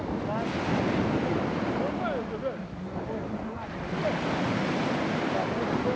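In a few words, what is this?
sea waves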